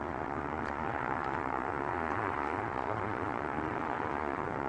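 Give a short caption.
Steady rumble and hiss of road traffic, with a faint low engine hum underneath.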